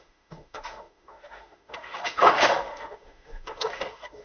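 Off-camera handling noise: a run of scuffs, knocks and rustles as bulky plastic prop parts are moved about on and near a table. The sounds are loudest about halfway through.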